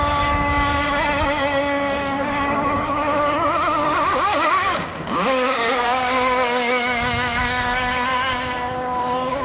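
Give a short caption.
Gas RC rigger boat's 29cc two-stroke engine running flat out with a steady high whine.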